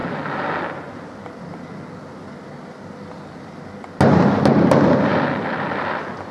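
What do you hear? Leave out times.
Aerial firework shells bursting.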